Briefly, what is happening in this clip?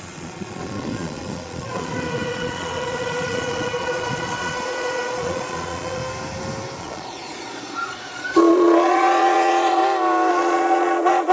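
Steam locomotive, Strasburg Rail Road No. 90, a 2-10-0, letting off a loud steady hiss of steam. After a sudden cut its whistle sounds: first a steady single note.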